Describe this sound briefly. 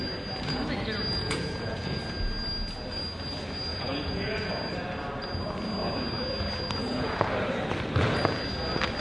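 Indistinct voices and scattered thuds and knocks echoing in a large sports hall, with a thin steady high tone that comes and goes.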